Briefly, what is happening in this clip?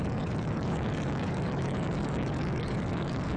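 Steady, loud engine and wind noise with no speech.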